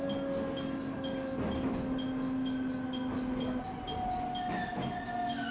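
JR East E127 series electric train's Toyo Denki GTO-VVVF inverter and traction motors whining under the floor, heard inside the car: steady tones that sink slightly as the train slows, jumping to a higher tone about three and a half seconds in as the inverter changes mode. The wheels knock over rail joints twice, about one and a half and four and a half seconds in.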